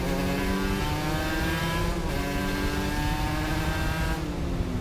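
Aprilia RS 125 two-stroke single-cylinder engine heard onboard, accelerating with its pitch climbing, with two brief breaks about two and four and a half seconds in, over wind rush.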